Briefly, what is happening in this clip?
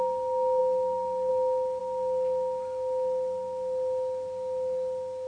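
Buddhist bowl bell ringing on after a single strike.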